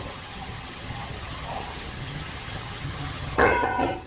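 A steel lid is set down on a steel pan of chicken and green chillies with a sharp, ringing metallic clink near the end. Before it, a faint steady sizzle comes from the pan over its small gas flame. The pan is being covered to braise because the flame is too weak to stir-fry.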